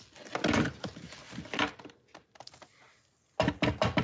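Two sharp knocks, about a second apart, then a quick cluster of clicks and knocks near the end, as a hardcover art journal is handled and tipped on a craft desk to shake off loose embossing powder and glitter.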